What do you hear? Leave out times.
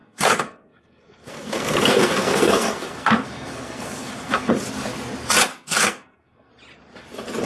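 Air tools at work.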